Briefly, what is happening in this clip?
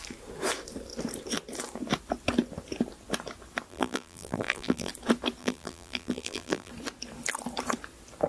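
A person biting and chewing a soft cream folding cake, with many quick, irregular wet mouth smacks and clicks.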